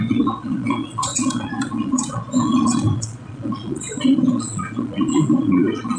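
Lemon pieces squeezed by hand over a steel bowl of water: faint squishing and juice dripping into the water, with a few sharp little clicks.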